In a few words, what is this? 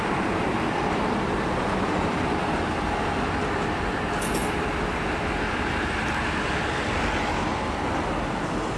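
diesel locomotive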